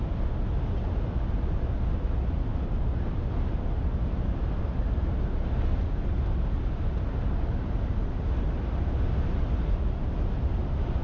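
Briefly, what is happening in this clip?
Scania R450 lorry on the move: its 13-litre straight-six diesel engine and tyre and road noise make a steady low drone with no changes.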